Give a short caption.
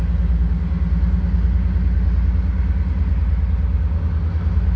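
Two-stroke V12 diesel of a Soviet M62-series locomotive running with a loud, steady, deep rumble.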